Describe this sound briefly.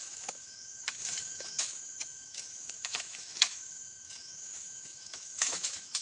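A steady high-pitched insect chorus buzzing.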